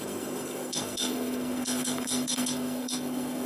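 Feeding tongs clicking: about nine light, sharp clicks and clinks in a burst starting about half a second in, over a steady low hum.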